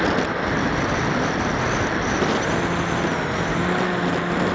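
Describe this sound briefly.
Steady rush of wind over the onboard camera of an RC plane in turbulent flight.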